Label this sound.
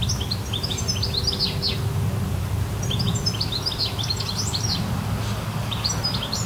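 songbird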